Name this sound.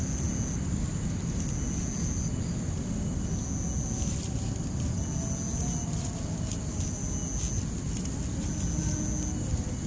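insect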